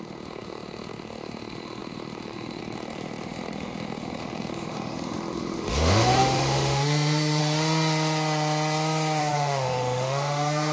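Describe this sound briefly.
Stihl MS 180 chainsaw's small two-stroke engine running at high revs with a wavering note.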